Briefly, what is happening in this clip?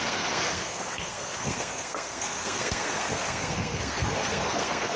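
Very heavy rain pouring down, a dense and steady rush of falling water.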